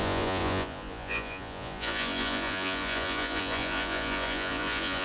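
Tap water running in a thin stream onto a metal slide rack sitting in a shallow tray of water, a steady splashing hiss that comes in about two seconds in; the H&E-stained slides are being rinsed after the eosin.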